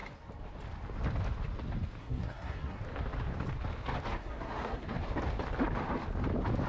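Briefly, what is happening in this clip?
Wind buffeting the microphone over the low rumble of mountain bike tyres on a rough trail, with frequent knocks and rattles from the bike.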